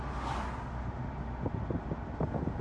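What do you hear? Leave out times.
Car driving, heard from inside the cabin: a steady low rumble of engine and tyres.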